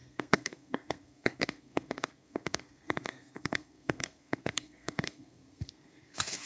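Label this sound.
phone case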